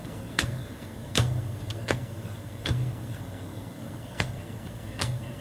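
Baseball cards being flicked off a stack one at a time, each giving a crisp snap, roughly one a second, faint.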